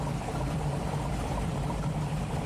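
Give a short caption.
Classic American cars' V8 engines running loudly and steadily at low speed as the cars roll by one after another: a third-generation Pontiac Firebird, a C2 Corvette Sting Ray coupe and a 1967 Chevelle SS.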